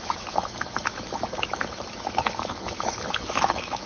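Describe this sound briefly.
Chicken rezala gravy bubbling at a rolling boil in a pot: a dense, irregular crackle and plop of bursting bubbles, with the liquid sloshing as a spatula stirs through it.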